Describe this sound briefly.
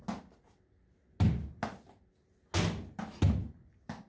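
A small ball thrown against a wall and hard floor, bouncing and being caught.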